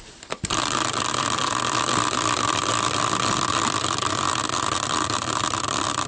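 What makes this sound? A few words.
prize wheel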